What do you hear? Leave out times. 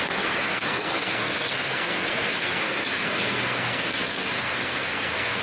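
Heavy rain falling steadily, heard from just inside a shop.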